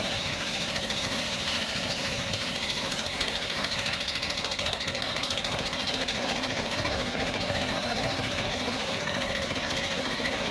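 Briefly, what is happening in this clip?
Sawmill saw running steadily while a log is fed through it: a constant machine hum under the dense rasp of the blade cutting wood.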